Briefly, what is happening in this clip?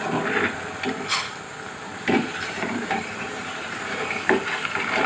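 Steel ladle stirring sugar water in a stainless steel pot, scraping against the pot, with a few sharper clinks, while the sugar dissolves.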